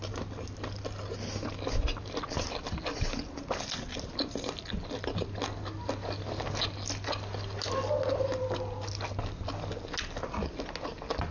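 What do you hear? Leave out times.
Close-up mouth sounds of two people eating spicy noodles and fried dim sum: steady wet chewing, slurping of noodles and small crunches, with a few louder bites.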